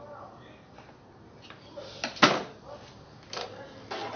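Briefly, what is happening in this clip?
Clicks and knocks of hand tools and metal parts while a Stihl MS 660 chainsaw is being taken apart on a wooden bench, around the carburetor.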